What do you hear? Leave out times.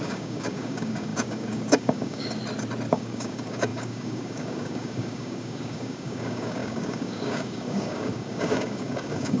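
A Nikko G steel pointed nib in a modified Jinhao fountain pen scratching faintly across paper as it writes, with scattered small ticks as the strokes begin and end.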